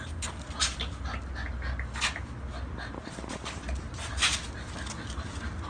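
Eight-week-old Chow Chow puppy moving on tile paving beside a person walking in sneakers, with about three short scuffing noises over a low steady rumble.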